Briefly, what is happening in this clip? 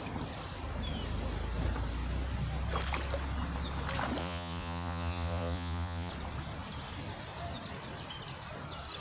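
Steady high-pitched insect drone over running river ambience.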